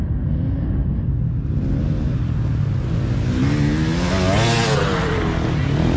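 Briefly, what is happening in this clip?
Dirt bike engines revving and shifting as several riders come down the trail and pass, the engine pitch rising and falling over and over.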